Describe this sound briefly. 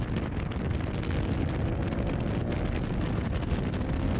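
Yamaha motorcycle engine accelerating.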